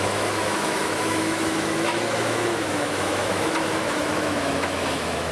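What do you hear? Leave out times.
Diesel engine of an articulated forestry skidder running under load as the machine drives through deep mud, its note wavering slightly up and down.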